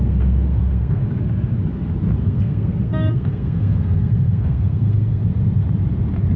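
Low, steady rumble of a car moving slowly through street traffic, heard from inside the cabin, with one short vehicle horn toot about three seconds in.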